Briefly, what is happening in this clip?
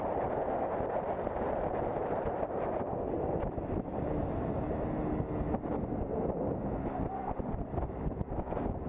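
Wind rushing over the camera microphone on a moving Suzuki motorcycle at around 35 to 50 km/h.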